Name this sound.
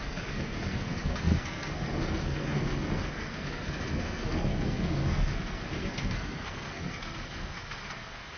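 thunder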